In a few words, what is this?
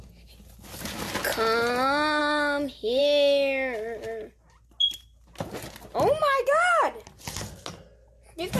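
human voice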